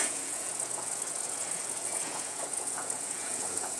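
A knock as a flat iron tawa is set on the gas stove, then a steady hiss of cooking on the lit stove for the rest of the moment.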